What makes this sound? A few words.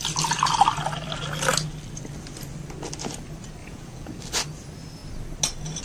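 pouring liquid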